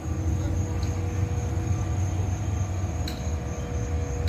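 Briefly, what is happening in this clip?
Steady low rumble of an engine running nearby, with a steady hum in it, and a faint high insect trill above.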